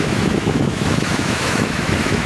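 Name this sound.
ocean waves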